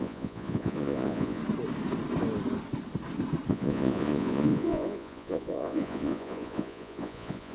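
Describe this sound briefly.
Dog sled running over snow: a steady rough scraping and rattling from the runners and sled.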